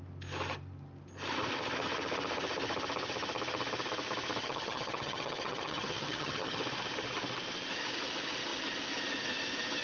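Cordless drill with a hole saw running in reverse against a carpeted door panel, the saw teeth rubbing through the carpet and the foam behind it instead of biting. It starts about one and a half seconds in and runs steadily with a fast rattle.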